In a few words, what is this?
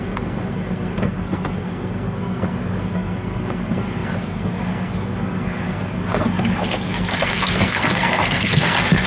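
urine stream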